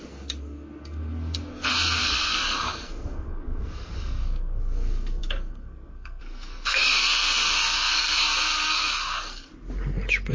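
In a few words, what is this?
electric screwdriver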